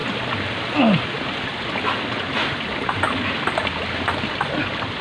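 Table tennis rally: the celluloid-type ball clicking sharply off paddles and the table, roughly three hits a second, starting about two and a half seconds in. A brief cry with falling pitch about half a second in.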